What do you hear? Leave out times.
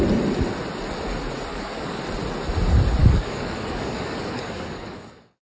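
Steady rushing water, with two deep low rumbles.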